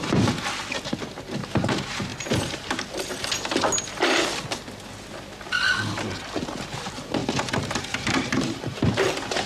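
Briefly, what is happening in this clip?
Irregular thuds, knocks and clatter of things being shifted, opened and dropped during a search.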